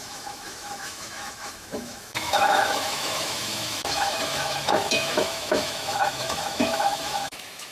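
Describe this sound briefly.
Diced onion sizzling in melted butter in an enamelled cast-iron pot, with a spatula clicking against the pot as it is stirred.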